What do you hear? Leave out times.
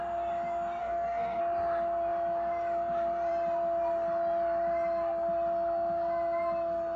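Spanish-language football commentator's goal call.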